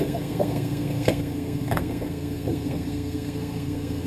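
A boat's motor humming steadily and low, with two faint knocks about a second apart in the middle.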